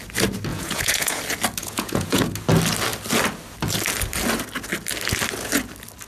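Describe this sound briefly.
A large lump of slime being pressed and kneaded by hand.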